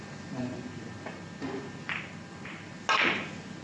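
A snooker shot being played: one sharp knock of the balls about three seconds in, ringing briefly, and a smaller click just before the end, in an otherwise quiet hall.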